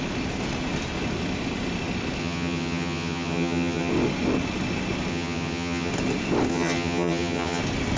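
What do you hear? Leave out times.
Bus WS113's engine running as the bus drives along, heard inside the saloon, with a clicking clatter that the uploader puts down to the engine rods. Body rattles throughout.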